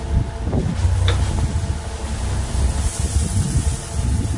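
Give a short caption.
Mini excavator engine running steadily while gravel pours out of a bulk bag hung from its arm.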